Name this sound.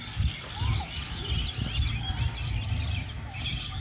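birds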